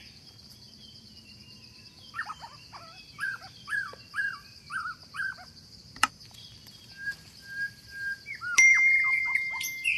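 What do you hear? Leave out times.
Forest birds chirping in bursts of quick, falling notes, with quiet gaps between bursts, over a steady high-pitched hum.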